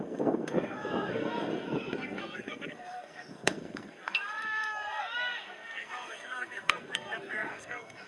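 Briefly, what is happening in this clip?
Spectators' voices and chatter at a youth baseball game.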